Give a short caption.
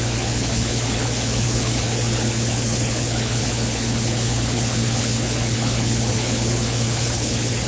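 Gravity-feed spray gun hissing steadily as paint is sprayed onto a car bonnet, over a steady low hum.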